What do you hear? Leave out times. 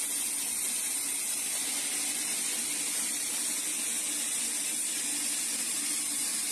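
Band sawmill cutting lengthwise through a teak log: a steady, loud high hiss of the blade in the wood over the machine's even running hum.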